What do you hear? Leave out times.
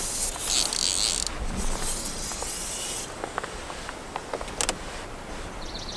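Fly line swishing through the air in repeated false casts with a fly rod, with a few light clicks.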